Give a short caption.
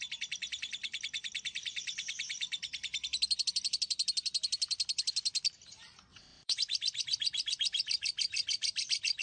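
Lovebird 'ngekek'.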